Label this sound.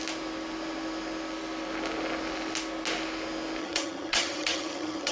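TIG welder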